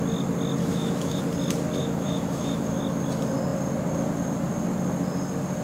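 Woodland insects: a steady high-pitched drone, with a short chirp repeating about three times a second that stops about three and a half seconds in.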